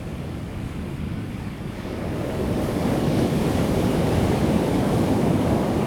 at the beach, Sound of the waves
Dawu Township, 台9線145號, 28 March 2018, ~09:00